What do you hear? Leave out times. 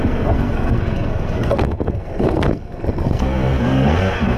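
Enduro dirt bike engine running under load over rough ground.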